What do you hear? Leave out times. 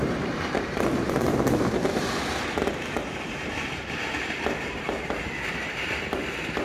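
Many fireworks and firecrackers going off together, a dense, continuous rattle of bangs and crackling.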